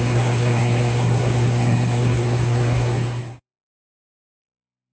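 Bowling-ball drill press running with a steady low hum and grinding noise as its bit bores into a bowling ball clamped in the jig. The sound fades out quickly about three and a half seconds in, leaving silence.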